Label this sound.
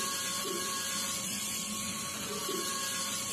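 electric motor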